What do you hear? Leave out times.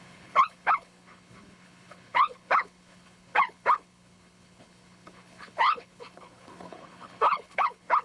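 Pit bull barking in short runs of two or three sharp barks, six runs spread over the first two-thirds, over a steady low hum.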